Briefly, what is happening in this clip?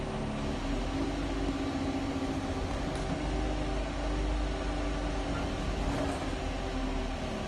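Inside a moving single-deck bus, a loud fan drones steadily over the engine and road noise. The engine note shifts pitch several times as the bus pulls away and changes speed.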